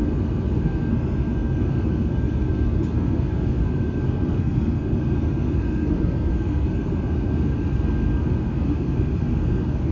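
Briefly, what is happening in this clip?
Steady cabin noise inside an Airbus A321-231 on its descent: engines and airflow over the fuselage make an even, low roar, with a faint high steady whine above it.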